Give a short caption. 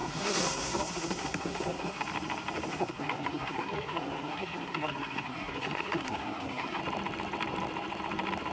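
Steady riding noise while moving along a lane: a constant hum with wind buffeting the microphone.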